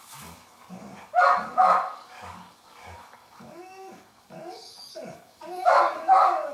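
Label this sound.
dog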